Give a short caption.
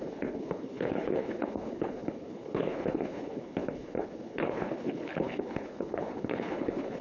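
Distant fireworks going off all across a town: a dense, irregular run of bangs and pops over a constant low din of overlapping blasts.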